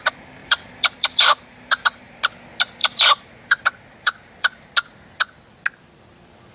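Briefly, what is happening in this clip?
Red-legged partridge calling from a decoy cage.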